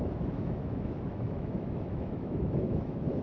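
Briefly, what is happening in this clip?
A vehicle driving on a gravel dirt road: a steady rumble of tyres on gravel, mixed with wind noise.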